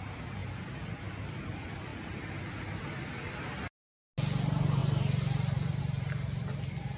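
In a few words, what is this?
motor hum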